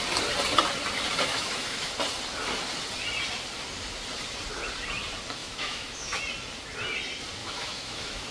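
Forest ambience: a steady hiss of background noise with a few short, faint chirps scattered through the middle, and one sharp low thump near the end.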